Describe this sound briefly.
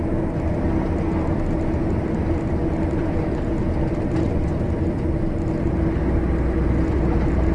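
Vehicle engine and road drone heard from a dashcam inside the cab, with a steady hum.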